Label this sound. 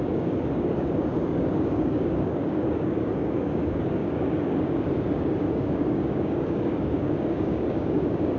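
surf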